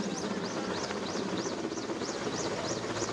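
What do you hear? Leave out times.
Firefighting helicopter flying overhead with a steady engine and rotor hum and faint regular beating, under voices of onlookers.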